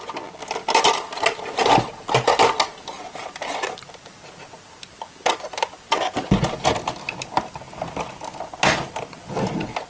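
Irregular clicks, taps and light rattles of hands handling a 1/18-scale RC truck's hard plastic body, with one sharp, loud click near the end as the plastic hood is opened.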